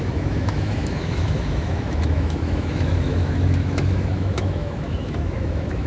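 Low street traffic rumble, with a heavy vehicle's engine swelling louder around the middle, and a few light clicks over it.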